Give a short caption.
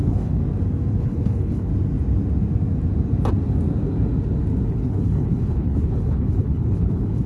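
Steady low rumble of a moving vehicle.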